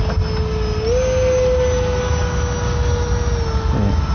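Electric ducted fan of a 70 mm EDF RC jet whining steadily overhead as a thin, even tone. Its pitch steps up a little about a second in and eases back down near the end, over a low rumble.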